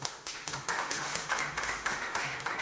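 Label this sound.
applause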